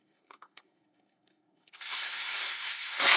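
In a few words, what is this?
aluminium foil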